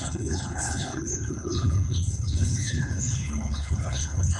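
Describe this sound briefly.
Birds chirping repeatedly in short calls, over a low steady background rumble.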